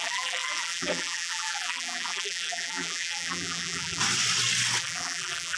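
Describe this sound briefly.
Water running from a tap and splashing in a basin as laundry is washed by hand, a steady hiss with small splashes.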